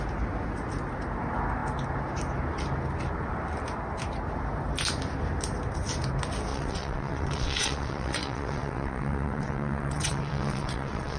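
Dry onion skin being peeled and cut away with a kitchen knife: faint papery crackles and scattered sharp clicks, the clearest about five seconds in and a few more near the end.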